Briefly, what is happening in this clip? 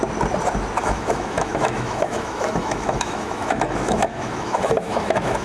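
Drip tray being fitted onto a soft-serve ice cream machine: scattered clicks and knocks over a steady background hiss.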